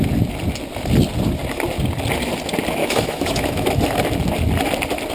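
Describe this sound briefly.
Mountain bike riding over a rough, stony dirt trail: tyres crunching on loose dirt and stones and the bike rattling over bumps, with scattered sharp clicks.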